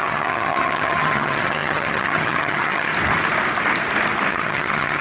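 Audience clapping steadily for a senior being introduced, with a few faint voices heard over it.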